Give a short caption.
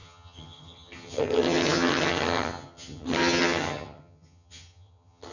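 A bench vise being slid and handled on a sheet-steel tabletop: four bursts of metal scraping and clunking, the first two longest and loudest. A steady low hum runs underneath.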